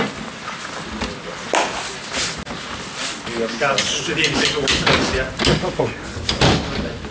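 Indistinct voices of people chatting, broken by a few sharp knocks, the loudest about one and a half seconds in and another about six and a half seconds in.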